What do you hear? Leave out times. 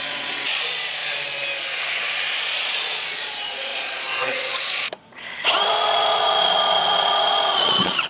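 Power tool cutting aluminium treadplate, a loud noisy cutting sound with short pauses between passes.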